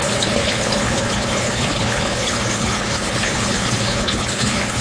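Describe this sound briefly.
Chicken leg quarters frying in a pot of hot oil, a steady sizzling hiss.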